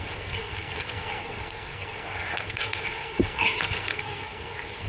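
Cockle shells clicking and clacking together by hand in a quick cluster of sharp knocks, about two to three and a half seconds in, over a steady background hiss.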